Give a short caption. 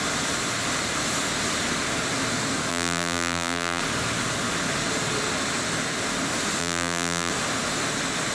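Twin-engine turbine medevac helicopter running on the ground.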